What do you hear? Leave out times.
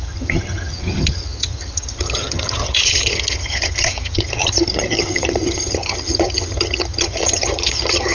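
Close-miked chewing and biting of sauced chicken wings, meat pulled off the bone, with irregular wet smacks and crunches.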